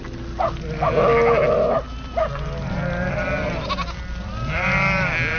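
A flock of sheep and lambs bleating: several wavering calls overlapping, loudest near the end.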